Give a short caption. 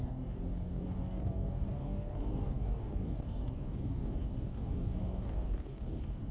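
2016 Dodge Challenger's 3.6-litre V6 pulling hard in third gear, heard from inside the cabin.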